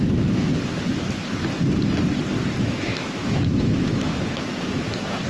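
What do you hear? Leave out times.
Light rain.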